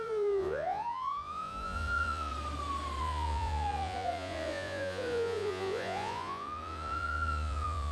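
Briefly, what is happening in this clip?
Fire truck siren wailing, heard from inside the cab. Each cycle rises quickly.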